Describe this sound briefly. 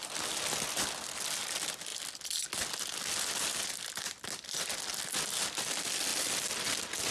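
Clear plastic garment bag crinkling and rustling as hands pull it open and slit it with a utility knife.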